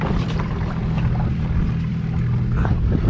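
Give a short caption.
Wind buffeting the camera microphone, with water sloshing around a kayak and a few small knocks, over a low steady hum.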